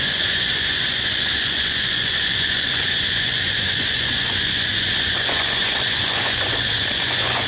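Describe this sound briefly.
Steady chorus of insects, an unbroken high drone at two pitches.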